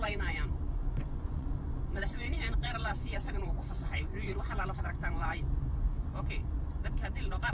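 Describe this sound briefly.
A woman talking in bursts over the steady low rumble of a car, heard from inside the cabin.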